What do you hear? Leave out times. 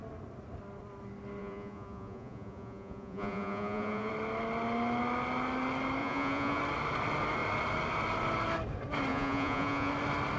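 Porsche 981 Boxster S flat-six engine heard from inside the cabin, pulling hard in third gear with its pitch rising.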